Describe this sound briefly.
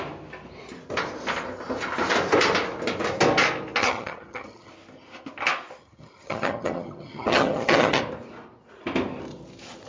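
Clattering and knocking of steel sheet-metal parts and hand tools as a rear fender is fitted and bolted to a pickup's steel stepside bed.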